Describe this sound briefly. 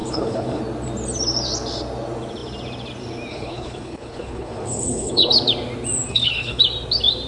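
A songbird singing short, varied high phrases and trills with pauses between them.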